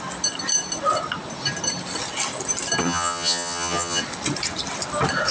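Hands rubbing coarse salt into raw barracuda pieces in a ceramic bowl: faint wet handling sounds with scattered light clicks of fish and fingers against the bowl.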